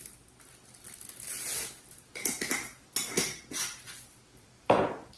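Plastic bag crinkling and a few light taps and clicks as ground white pepper is shaken from a shaker bottle over a stainless steel bowl of rice, then a louder sharp sound near the end.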